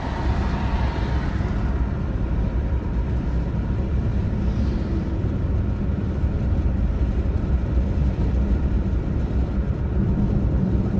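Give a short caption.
Steady road noise inside a car cruising at highway speed.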